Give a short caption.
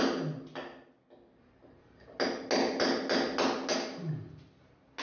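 Hammer striking a chisel to chip out ceramic tile.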